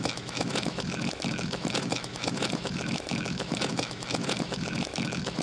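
Clear plastic cups rubbed and scraped against each other on a sheet of paper: a faint crinkly scraping made of many small clicks, in a pattern that repeats over and over at a steady pace.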